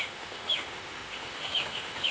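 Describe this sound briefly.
Small birds chirping in three bouts of quick, high, downward-sliding chirps, with short pauses between the bouts, over a faint steady hum.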